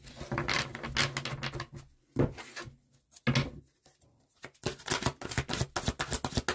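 A deck of large oracle cards being handled and shuffled by hand: soft rustling, two sharp knocks, then a fast run of crisp card clicks as the cards are shuffled near the end.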